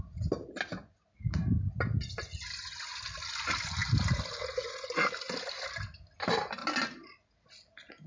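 A few knocks of metal pots being handled, then water poured from a small metal bowl into a steel cooking pot for about three seconds, with a few more clinks of metal afterwards.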